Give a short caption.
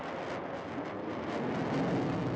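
F-22 Raptor's twin Pratt & Whitney F119 turbofan jet engines as the fighter flies overhead.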